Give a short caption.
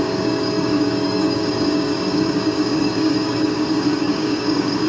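Metal lathe running at about 800 RPM while its insert tool takes a turning cut in aluminium at 14 thousandths feed per revolution.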